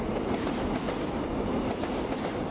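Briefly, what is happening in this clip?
A JR Freight DD51 diesel locomotive passes at speed with a long train of container wagons.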